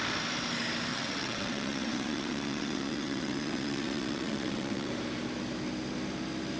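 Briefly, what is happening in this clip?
A vehicle engine running with a steady drone.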